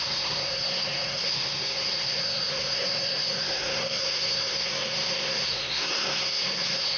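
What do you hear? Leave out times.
Small quadcopter drone hovering close by, its propellers giving a steady, high-pitched whine.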